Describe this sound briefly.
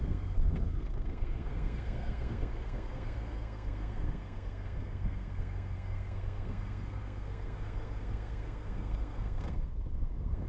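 BMW GS boxer-twin motorcycle running at road speed, its engine drone under heavy wind noise.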